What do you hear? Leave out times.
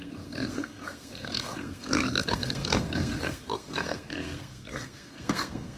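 A pen of young pigs calling close up.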